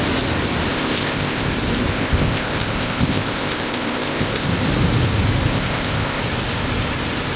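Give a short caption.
Heavy rain pouring down steadily.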